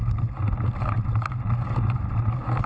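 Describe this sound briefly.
Wind rush and rolling vibration picked up by a camera mounted on a cyclocross bike riding fast over dirt and sand, a steady low drone with scattered knocks from bumps.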